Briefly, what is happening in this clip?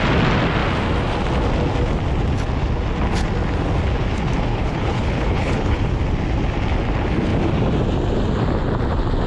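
Steady wind buffeting on the microphone and the rolling rumble of a Onewheel GT-S electric board's tyre on a packed dirt path.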